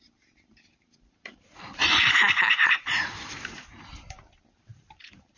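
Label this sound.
cat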